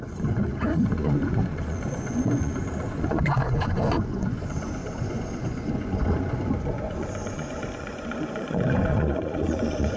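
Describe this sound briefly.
Underwater sound of a steady motor drone carried through the water, with bursts of a hookah diver's exhaled air bubbles.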